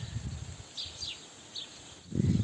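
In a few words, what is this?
farm animal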